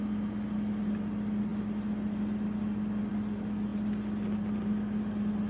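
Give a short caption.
Refrigerator running with a steady low hum on one tone, even and unchanging throughout.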